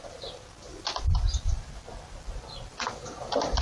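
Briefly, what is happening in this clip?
Computer keyboard being typed on: scattered keystrokes in small irregular clusters with pauses between, with a few soft low thuds.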